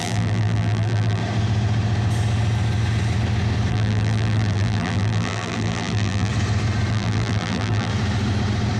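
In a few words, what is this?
train horn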